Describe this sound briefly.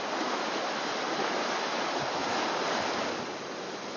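Swollen River Greta in flood, a steady rush of fast-flowing floodwater.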